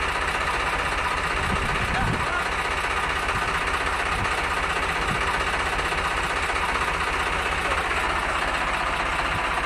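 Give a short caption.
Farmtrac 60 tractor's diesel engine running steadily at idle, a fast, even clatter that never lets up.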